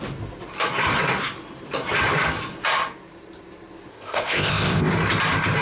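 Small single-cylinder Predator go-kart engine being pull-started: several rope pulls in a row, each cranking it over briefly. The last, longest pull comes about four and a half seconds in, and the engine does not settle into running.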